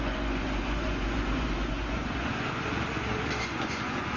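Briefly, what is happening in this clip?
Diesel engine of a heavily loaded Mitsubishi Fuso dump truck running steadily under load as it crawls through deep mud, with a motorcycle engine passing close by.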